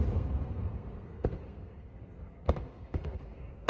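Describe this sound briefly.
Aerial firework shells bursting overhead: dozens of sharp bangs, some in quick clusters, with a low rumble between them.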